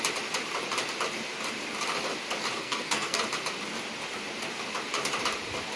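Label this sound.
rain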